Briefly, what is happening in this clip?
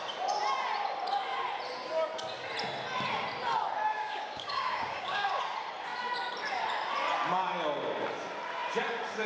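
Live gym sound of a basketball game: spectators' voices and shouts carrying on throughout, with a basketball bouncing on the hardwood court.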